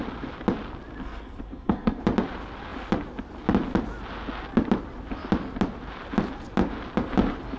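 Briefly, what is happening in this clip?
Star mine fireworks barrage.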